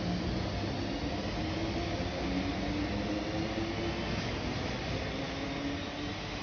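MTR East Rail Line electric multiple-unit train pulling out of the station: a steady rumble of wheels on rail with a low, wavering motor hum, easing off a little near the end as it moves away.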